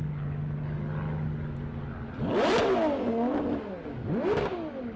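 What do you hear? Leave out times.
Supercar engines, including Ferrari V12s, running at low speed as the cars crawl past in a convoy.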